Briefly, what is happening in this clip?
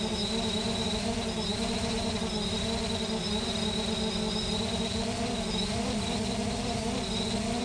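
3DR Solo quadcopter's four electric motors and propellers running steadily in flight, a hum with a thin high whine that wavers slightly in pitch, over low wind rumble on the microphone.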